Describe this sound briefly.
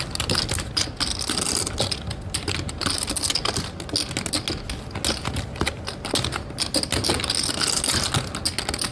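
Clay poker chips clicking and clacking against each other in quick, irregular runs, as a player handles and riffles a stack at the table.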